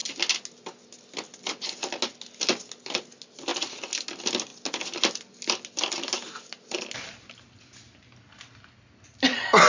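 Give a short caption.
Chocolate pretzel bark being broken apart by hand on a parchment-lined sheet pan: irregular snaps and cracks of the set candy coating, with crunching pretzels and crinkling parchment.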